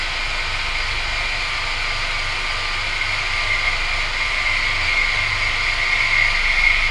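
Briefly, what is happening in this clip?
Cordless drill boring a hole through the metal bracket of a helmet rack.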